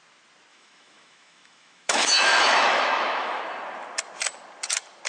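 A single shot from a scoped bolt-action rifle about one and a half seconds in, echoing and fading over about two seconds. It is followed by four sharp metallic clicks, the bolt being worked to eject and chamber a round.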